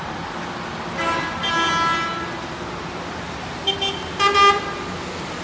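Coach horns honking over a steady low engine drone: two overlapping honks about a second in, then two shorter ones around three and a half seconds in, the second of them the loudest.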